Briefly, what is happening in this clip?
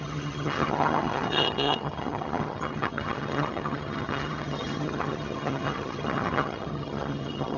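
Motorcycle riding at speed with steady wind and road rush.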